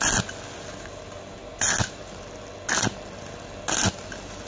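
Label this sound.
welding arc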